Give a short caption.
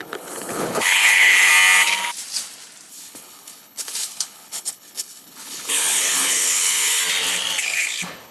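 Work on a wire-mesh fence.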